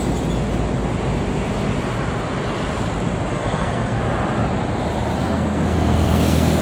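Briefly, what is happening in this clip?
Steady multi-lane highway traffic noise: heavy trucks and cars passing at speed, with tyre noise and the low drone of truck engines.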